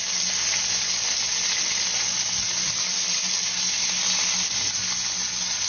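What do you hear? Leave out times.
Bacon grease sizzling steadily with small crackles in the hot frying pan left on the stove burner, over a low steady hum.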